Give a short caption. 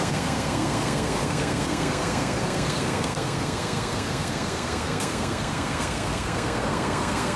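Steady outdoor background noise: an even rumble and hiss, with a few faint ticks.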